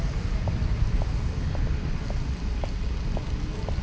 Poznan, Sobieskiego housing estate - paiting a zebra
Two workers painting a zebra crossing with spray paint. one operating the machine the other shaking the cans, separating the empty ones, knocking them on the road. Talking. Hum of the industrial vacuum cleaner coming form the auto cleaner in the background. Sounds of the nearby tram loop.
Poznan, Poland, 18 April